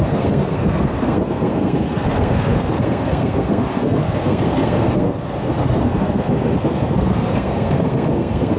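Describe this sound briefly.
Class 37 diesel locomotive hauling the train under power, heard from an open coach window with heavy wind buffeting the microphone and the rush of the moving train.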